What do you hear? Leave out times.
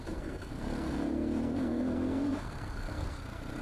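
Dirt bike engine running as it rides along a rough dirt track, its pitch rising and falling with the throttle.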